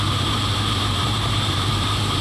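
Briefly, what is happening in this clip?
Steady low hum with an even hiss and no distinct events: room tone.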